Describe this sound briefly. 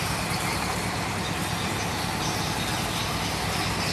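Diesel engine of an empty logging truck approaching on a dirt road, a steady engine hum that slowly grows louder.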